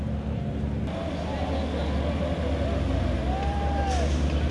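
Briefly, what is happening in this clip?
Outboard motors running on boats on a river: a steady low hum, with people talking in the background.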